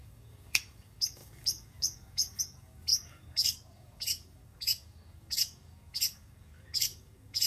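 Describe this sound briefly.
Long-tailed shrike (cendet) singing.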